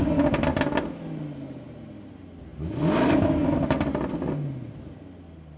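The 2022 Land Rover Defender V8's supercharged 5.0-litre V8 is blipped twice through its exhaust, once at the start and again about three seconds in. Each rev climbs sharply and falls back to idle, and a rapid run of crackles comes as the first rev drops away.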